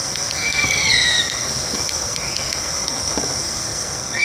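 Nature ambience: a steady high-pitched insect drone, with a bird's whistled call that rises and then slides down, once about half a second in and again near the end. Light, irregular clicks of typewriter keys sound over it.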